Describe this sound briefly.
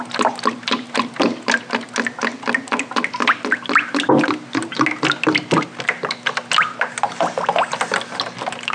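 Raw linseed oil poured in a stream into a plastic tray, splashing and glugging as it pools: a quick, irregular run of small splashes throughout.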